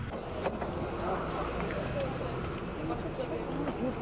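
Steady road-vehicle rumble and traffic noise with indistinct voices.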